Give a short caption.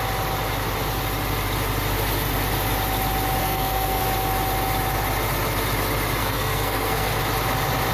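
2005 Claas Jaguar 870 self-propelled forage harvester's diesel engine idling steadily.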